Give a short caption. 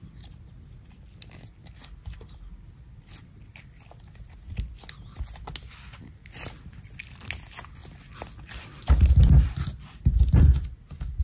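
A soft, stretchy rubber figure being stretched and squeezed in the hands.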